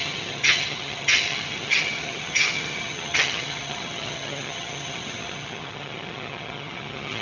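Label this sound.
hammer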